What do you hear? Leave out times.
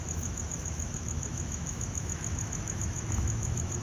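Crickets trilling steadily in a high, continuous, rapidly pulsed chirr over a low rumble.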